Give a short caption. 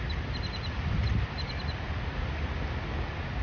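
Outdoor dawn ambience.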